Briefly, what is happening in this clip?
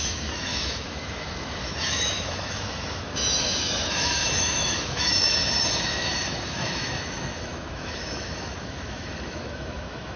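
CSX mixed freight train rolling past: steady rumble of the cars on the rails.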